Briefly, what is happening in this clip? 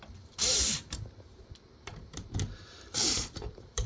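Irregular clicks, taps and knocks from handling a white wire ironing-board hanger and its mounting hardware during fitting, with a few short louder noises among them.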